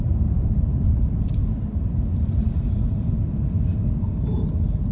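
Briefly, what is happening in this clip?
A car driving in city traffic.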